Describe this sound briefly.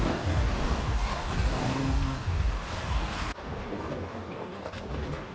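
Small waves breaking on a sandy beach, with wind buffeting the microphone.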